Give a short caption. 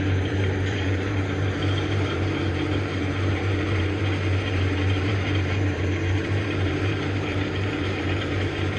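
Steady low drone of heavy industrial machinery, a constant hum with a hiss over it.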